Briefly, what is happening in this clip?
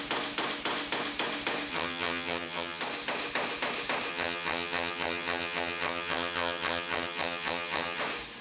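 Hand hammer striking a red-hot mild-steel spatula blade on a steel block held in a vise.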